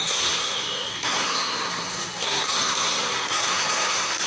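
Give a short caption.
A badminton rally: rackets striking the shuttlecock in a string of sharp hits, with short high-pitched squeaks of court shoes on the floor between them, all echoing in a large hall.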